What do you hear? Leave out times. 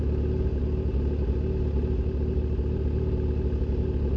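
Kawasaki sportbike engine through an SC-Project aftermarket exhaust, heard up close from the bike.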